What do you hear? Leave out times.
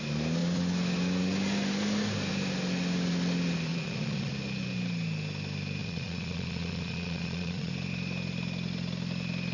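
An off-road vehicle's engine pulls up a muddy trail.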